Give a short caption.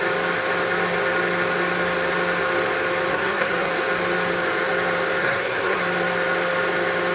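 Electric countertop blender running steadily, its motor giving a constant whine as it blends a milkshake of milk, Oreo biscuits and ice cream.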